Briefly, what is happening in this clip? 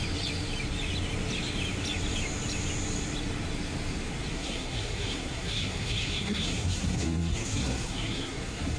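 Small birds chirping over a steady low hum.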